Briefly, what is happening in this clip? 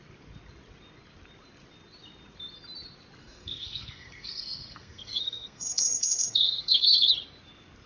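European robin singing.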